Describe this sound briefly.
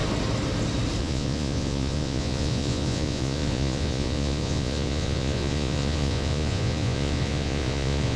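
New Holland combine harvester running while its pickup header lifts windrowed barley into the feeder: a steady engine and machinery drone with a constant low hum.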